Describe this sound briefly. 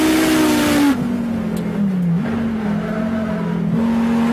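Race car engine revving hard, its pitch climbing and dropping again and again with throttle and gear changes, with tyres squealing as the car drifts.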